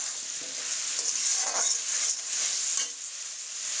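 Shredded cabbage and potatoes sizzling as they fry in a metal kadai, with a steady hiss. A steel spatula scrapes now and then as it stirs them.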